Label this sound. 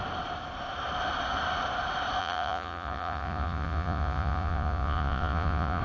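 wind noise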